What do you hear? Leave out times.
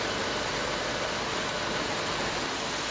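Steady rushing air noise of a CNC through-feed drilling machine and its dust extraction running, with faint short whines that come and go.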